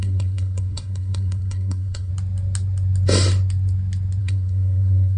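Quick light clicks, several a second, as the tip of a small plastic bottle of metallic acrylic paint taps against a tile while drops of paint are dabbed on, with one short rasp just before three and a half seconds in. A steady low hum runs underneath.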